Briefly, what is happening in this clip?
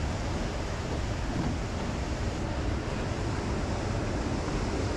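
Steady rushing noise of high, fast-flowing flood water, with wind buffeting the microphone.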